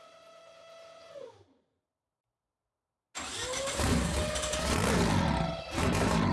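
A 1G DSM's turbocharged 4G63 engine winding down and being started again: a whine fades and drops in pitch, stopping about one and a half seconds in. After a break of dead silence, the engine cranks with a rising whine and starts up loudly, settling into an even beat near the end.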